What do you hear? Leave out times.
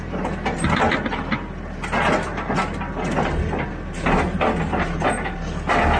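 Backhoe's diesel engine running steadily as the operator works the hydraulic arm.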